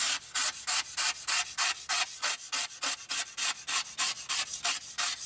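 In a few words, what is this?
razor blade scraping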